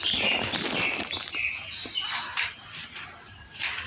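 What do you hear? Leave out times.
Steady high-pitched insect chirring, like crickets, with a few short clicks.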